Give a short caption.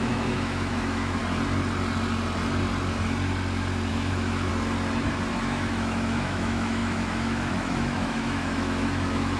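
A small engine running steadily, a constant hum that never changes pitch or level.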